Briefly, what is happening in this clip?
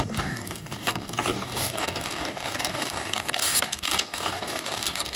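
Plastic packaging and a cardboard fan box being handled and opened.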